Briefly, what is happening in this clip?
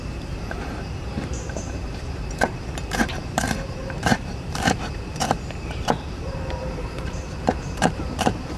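A large knife chopping fresh red chilies on a round wooden chopping board: sharp knocks of the blade on the wood, some single and some in quick runs. A steady insect buzz runs underneath.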